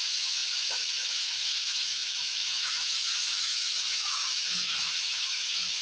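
Thick masala gravy with meat koftas and potatoes sizzling steadily in a wok as it is stirred with a silicone spatula.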